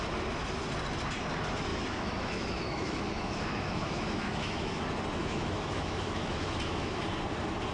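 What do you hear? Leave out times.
Big Thunder Mountain Railroad mine-train roller coaster running on its track, heard from on board: a loud, steady rumble and clatter of the train.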